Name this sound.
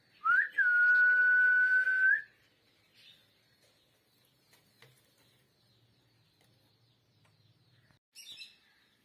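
whistle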